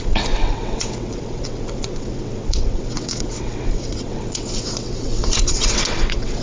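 Small craft scissors snipping paper, a few short scattered snips with light paper handling between them.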